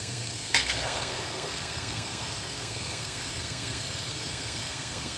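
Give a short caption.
Potato fries deep-frying in hot oil in a large wok, with a steady sizzle.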